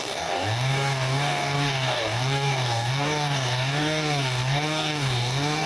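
The small engine of a Cantas motorised oil-palm pole cutter runs at working speed as it cuts. Its pitch rises and falls evenly, about three times every two seconds, and the note firms up about half a second in.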